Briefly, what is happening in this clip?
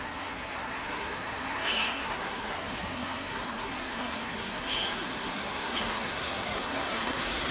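Street traffic noise heard from a moving bicycle, with a steady hum of passing cars.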